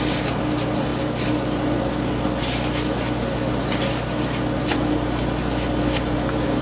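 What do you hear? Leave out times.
Microfiber rag rubbing and wiping a Glock 19X pistol slide, a faint rustle with a few light handling clicks as the slide is turned, over a steady low hum.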